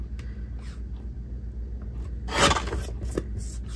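A sliding-blade paper trimmer cutting through a photo print: one short scraping swipe about two and a half seconds in, among faint clicks and paper handling.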